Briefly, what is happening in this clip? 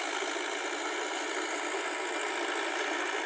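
Massey Ferguson tractor's diesel engine running steadily under load while working a flooded paddy field, growing gradually louder as the tractor comes closer.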